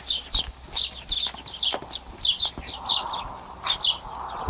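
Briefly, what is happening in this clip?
Horse's hoofbeats thudding on a sand arena under a rider, with a bird chirping over and over in the background.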